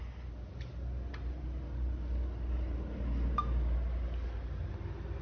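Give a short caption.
Oldsmobile 330 V8 idling under the car.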